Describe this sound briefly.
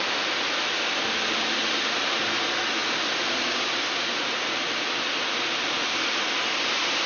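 A steady, even rushing hiss with no beat, no pitch and no sudden sounds.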